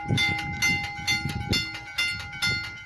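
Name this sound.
level-crossing bell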